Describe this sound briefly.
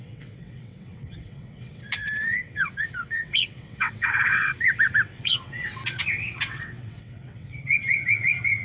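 Female white-rumped shama (murai batu) calling in repeated bursts of quick, harsh chattering and trilling notes, the phrases broken by short pauses, with a few sharp clicks among them.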